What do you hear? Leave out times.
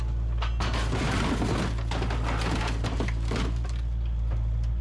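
Kubota KX057 mini excavator's diesel engine running steadily while its grapple claw tears into a minibus's front end, with repeated bouts of crunching, cracking and splintering as the body panels and frame give way.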